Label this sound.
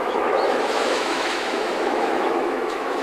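waves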